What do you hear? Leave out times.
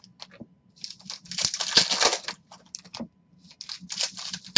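Foil wrappers of Upper Deck hockey card packs being torn open and crinkled by hand, one pack after another.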